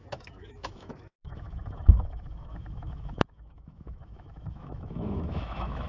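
Handling noises inside a pickup truck cab. After a few light clicks comes a heavy thump and then a sharp click. A rising rustle and shuffle follows as a person climbs in through the open passenger door onto the seat.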